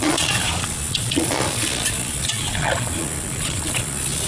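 A few sharp knocks and clinks at irregular moments, over a low steady hum.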